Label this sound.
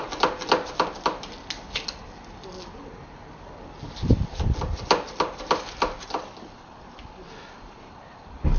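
brake lever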